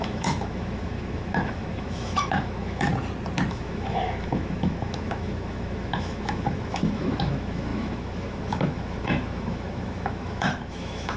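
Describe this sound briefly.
A large pit bull chewing a tough red rubber chew toy.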